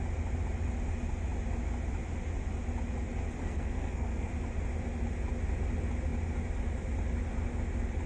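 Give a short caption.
A river vehicle ferry's engine droning steadily and low.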